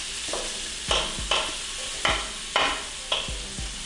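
Chunks of stew beef frying in oil in a skillet, sizzling steadily, while a utensil stirs and scrapes through the meat about six times, roughly every half second.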